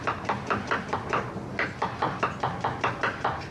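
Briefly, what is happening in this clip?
Kitchen knife chopping a red onion on a cutting board.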